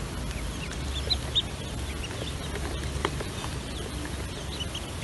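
Ducklings peeping faintly: a few short, high peeps scattered through, clustered about half a second in and again near the end, with a couple of soft taps.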